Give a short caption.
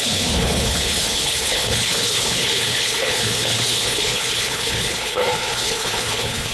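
Cauliflower florets and potato chunks sizzling steadily in hot ghee and fried masala in a metal pot, with a spatula stirring through them.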